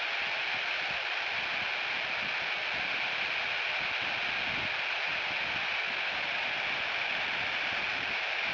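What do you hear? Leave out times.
FM static hiss from a Baofeng handheld radio's speaker, tuned to 145.800 MHz, the ISS voice downlink, with no station coming through. A steady, even hiss.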